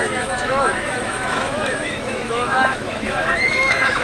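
Many voices of a seated crowd talking at once, with the hoofbeats of a horse stepping and prancing on dry dirt close by.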